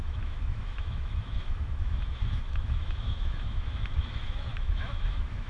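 Wind buffeting the microphone of a handlebar-mounted camera on a road bike moving fast, a gusty low rumble, with a fainter steady hiss of the tyres on tarmac.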